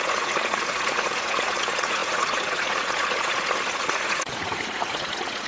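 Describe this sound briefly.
Small brook of water trickling steadily over rocks.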